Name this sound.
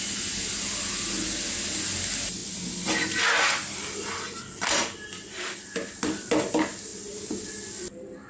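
frying food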